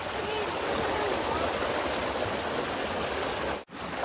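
Mountain stream rushing over boulders and small cascades, a steady even rush of water that drops out for an instant near the end.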